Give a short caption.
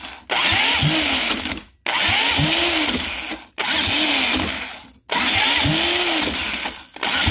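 See-through Briggs & Stratton single-cylinder engine on fuel injection being cranked over through its crankshaft nut.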